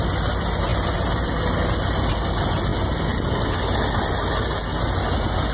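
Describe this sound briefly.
1975 Dodge pickup truck's engine idling steadily, heard close up over the open engine bay.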